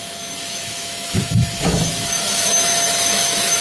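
A few dull thumps about a second in, then a vacuum cleaner starts running, a steady hiss with a faint whine.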